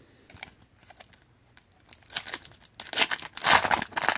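Foil wrapper of a 2014 Topps Chrome Mini football card pack being torn open and crinkled by hand. After a couple of seconds of faint handling ticks, the crinkling and tearing start about two seconds in, loudest near the end.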